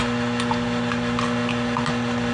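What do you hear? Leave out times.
Utensil stirring a sauce in a bowl.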